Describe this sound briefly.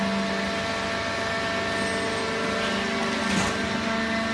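Hydraulic horizontal baler running.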